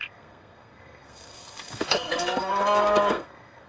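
Cow mooing: one long moo of about two seconds that swells up just over a second in.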